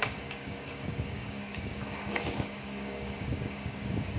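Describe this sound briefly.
Metal spoon and fork clinking and scraping against a ceramic plate while eating.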